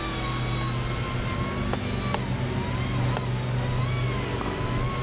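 Small RC helicopter's brushed electric motors and four-blade rotor whining as it flies, the pitch wavering up and down as the throttle changes, with a few faint clicks.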